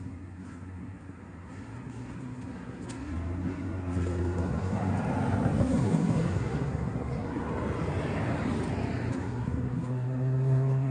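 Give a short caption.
Road traffic passing: cars go by.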